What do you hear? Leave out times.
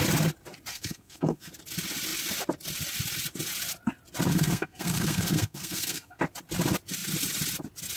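Epoxy resin ring being sanded by hand on a sheet of sandpaper: a rasping scrape in uneven back-and-forth strokes with short pauses between them.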